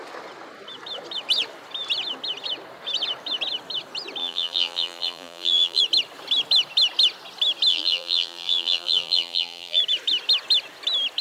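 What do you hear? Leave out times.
Great crested grebe calling.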